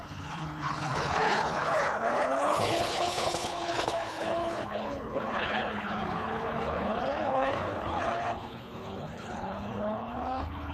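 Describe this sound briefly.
Cars drifting.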